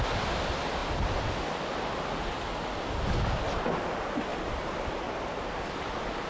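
Steady rushing of water pouring over a small river weir, with gusts of wind buffeting the microphone now and then, the strongest at the start and about three seconds in.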